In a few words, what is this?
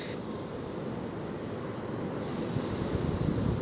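ambient noise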